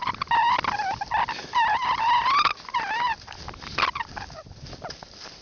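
A person's high-pitched, wavering whoop lasting about three seconds, then a shorter cry, over the hiss of skis running through powder snow.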